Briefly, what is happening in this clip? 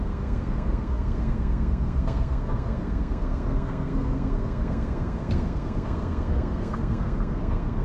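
Steady low rumble of an indoor walkway's ambience and a moving walkway.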